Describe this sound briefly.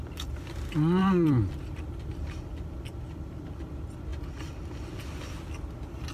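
A person chewing and biting into a fried beef sambusa, with small clicks and crunches of the pastry, over a steady low hum in the car cabin.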